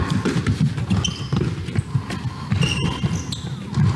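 Handballs bouncing and players' shoes stepping and squeaking on an indoor court floor: a scatter of short knocks and thuds with a few brief high squeaks.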